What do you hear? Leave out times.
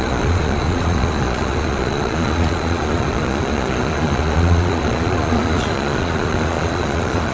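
LYAN-1850 solidboard laminating machine running: a steady industrial drone of motors and rollers, with a low rumble that swells and eases and a thin, steady high whine over it.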